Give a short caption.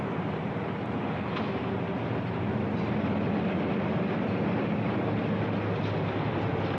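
A car's engine running as it approaches, slowly growing louder.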